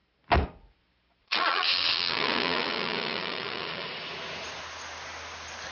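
A short sharp thump, then a car engine starting up suddenly and running on, its sound slowly falling away as it settles. Short high chirps, like birds, come in near the end.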